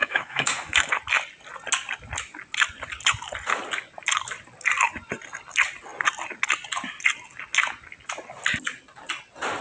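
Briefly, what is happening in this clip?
Close-up wet chewing of sardines and rice, with many small mouth clicks, in three stretches broken by short pauses.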